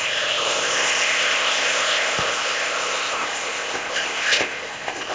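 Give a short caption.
Water poured onto sugar in a hot metal kadai sizzling and hissing as it steams off, the first stage of melting the sugar into syrup.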